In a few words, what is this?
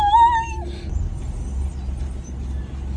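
voice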